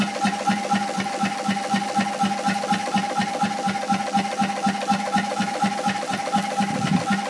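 A Stord hot-bulb two-stroke marine engine (5 hp, around 1935) running slowly and steadily, with even beats at about five a second. It is on its first start and, to its owner, still needs tinkering before it runs nicely.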